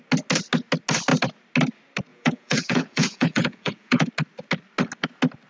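Typing on a computer keyboard: a quick, irregular run of keystrokes, about five a second, with no pause.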